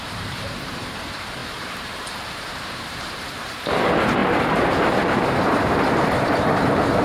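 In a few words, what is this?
thunder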